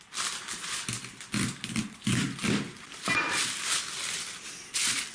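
A large kitchen knife cutting into a whole char on a plastic cutting board: a run of short scraping strokes and knocks, loudest around the middle.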